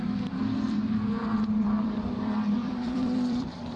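Historic racing car's engine held at steady high revs, its pitch stepping up slightly about half a second in and falling away near the end.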